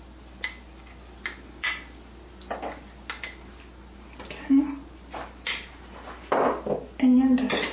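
A metal spoon clinking and scraping against a small glass bowl as grated ginger is tapped out into the crockpot: a string of sharp, ringing clinks. A louder knock comes late on, as the bowl is set down.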